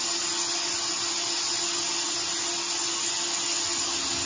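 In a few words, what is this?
compressed air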